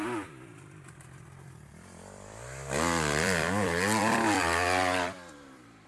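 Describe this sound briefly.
Motocross dirt bike engine revving hard, its pitch rising and falling with the throttle.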